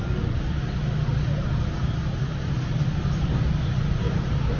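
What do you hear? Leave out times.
Busy market ambience: a steady low rumble throughout, with indistinct background voices.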